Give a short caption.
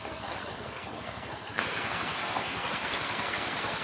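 River water rushing over a shallow rapid.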